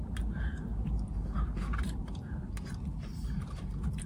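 A person chewing a mouthful of burger, with scattered small clicks and crinkles from a cardboard burger box being handled, over a steady low rumble.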